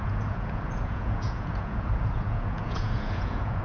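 Steady low outdoor background noise, with a brief high chirp about a second in and a few faint ticks.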